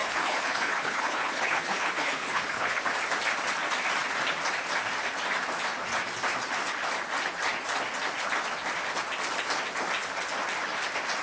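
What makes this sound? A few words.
applause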